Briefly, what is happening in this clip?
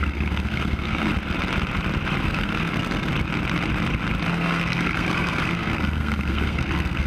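Racing kart engine running hard, heard close up from the kart itself.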